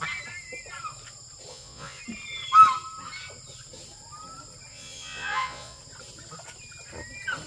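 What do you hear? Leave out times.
Farm animals calling repeatedly.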